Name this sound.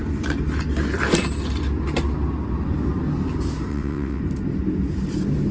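bicycle brake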